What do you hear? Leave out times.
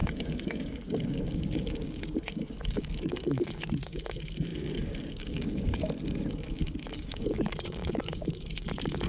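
Muffled underwater sound picked up by a camera below the surface.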